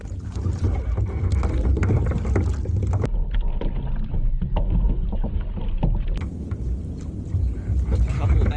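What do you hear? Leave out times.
Wind buffeting the microphone over water washing against a kayak hull.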